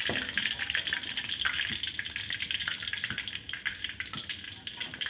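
Chicken pieces frying in hot oil in a wok: a steady sizzle full of small crackles, with clicks of a metal spatula against the wok. The sizzle eases a little near the end as the pieces are lifted out of the oil.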